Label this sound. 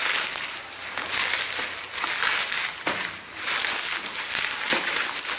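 plastic wrap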